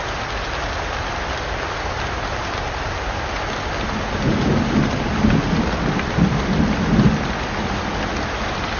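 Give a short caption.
Heavy rain falling steadily.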